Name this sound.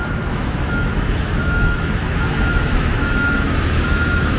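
reversing alarm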